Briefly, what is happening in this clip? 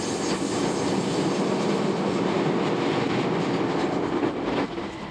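Running noise inside an E231-series electric train's motor car.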